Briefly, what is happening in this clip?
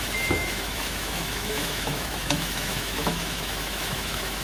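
Adobo frying in a nonstick wok, with a steady sizzle. Several sharp clicks and knocks of a utensil against the pan or cookware are scattered through it.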